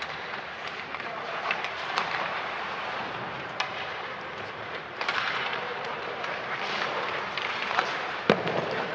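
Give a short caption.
On-ice sound of an ice hockey game: skates scraping the ice, sharp knocks of sticks, puck and boards coming at irregular intervals, and players' shouts.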